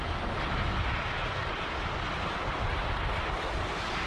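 Steady rushing wind buffeting a GoPro's microphone, with a rumble underneath, and skis hissing over snow during a downhill run.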